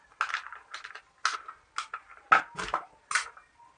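Small plastic clip-on fan being handled: its plastic head, blades and arm click and knock in about eight short, separate taps, the sharpest about two and a half seconds in.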